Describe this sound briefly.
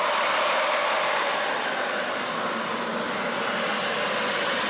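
Four JetCat P120 model jet turbines of a large RC airliner running on the ground, a steady loud roar with a high turbine whine.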